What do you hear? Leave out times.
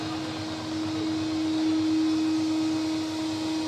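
Three-layer rotary dishwasher-tablet press running at high speed: a steady mechanical drone with a constant mid-pitched tone.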